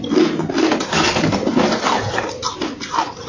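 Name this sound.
ice crunching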